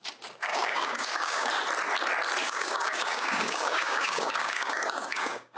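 Audience applauding: a few scattered claps build within a second into dense, steady applause, which stops shortly before the end.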